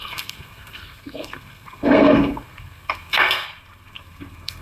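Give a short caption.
Slotted plastic spatula scraping and knocking against a nonstick frying pan as a rolled omelette is shifted and turned.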